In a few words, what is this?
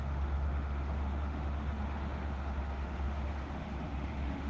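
truck engine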